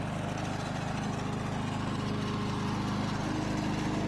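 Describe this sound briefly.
Early-1980s Snapper Series 6 self-propelled mower's small petrol engine running at a steady speed.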